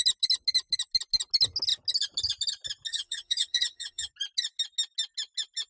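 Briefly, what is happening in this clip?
Common kestrel giving a long, fast series of shrill repeated kee-kee calls.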